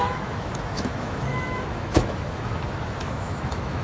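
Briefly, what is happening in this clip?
Steady street ambience with traffic noise.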